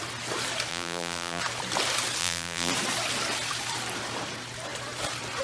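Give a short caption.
Swimming-pool water sloshing during an earthquake, waves slapping and spilling over the edge onto the deck in an irregular splashing wash.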